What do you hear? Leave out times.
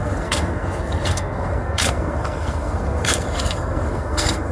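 A long-handled shovel scraping and chopping into dry, stony soil.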